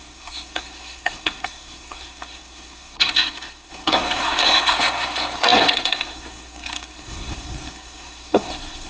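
Chalk on a chalkboard: short clicks and taps while a word is written, then a couple of seconds of scraping rustle with a sharp knock, and another knock a few seconds later.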